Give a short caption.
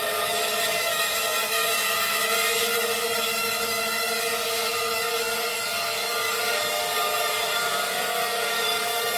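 Racing quadcopter's four Emax MT2204 2300 kV brushless motors spinning Gemfan 5×3 three-blade props, giving a steady whine made of several tones.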